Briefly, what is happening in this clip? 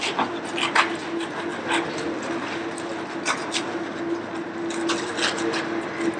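A steady machine hum holding one pitch, with scattered light clicks and clatter over it.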